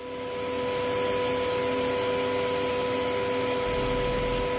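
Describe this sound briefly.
Workshop machinery running beside the wood lathe: a loud steady whine over a hiss.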